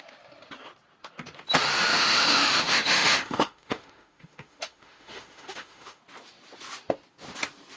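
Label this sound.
cordless drill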